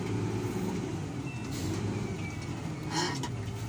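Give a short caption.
SDLG wheel loader's diesel engine running.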